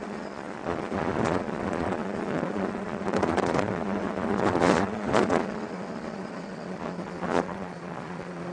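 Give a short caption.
Kawasaki ZX-10R inline-four engine running at a steady cruising speed, its pitch holding nearly constant, with wind noise throughout. Several short, louder gusts of wind hit the microphone.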